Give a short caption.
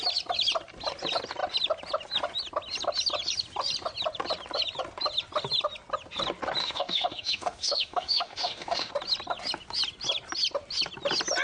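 Agitated broody hen clucking over her nest while her newly hatched chicks peep in a rapid stream.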